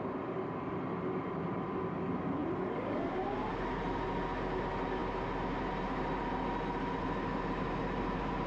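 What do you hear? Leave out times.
Antique Axelson lathe starting up.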